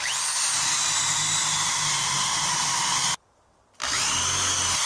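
Corded electric drill boring a hole down through two crossed logs. It runs twice, about three seconds and then about a second, with a short stop between, and each run starts with a rising whine as the drill spins up.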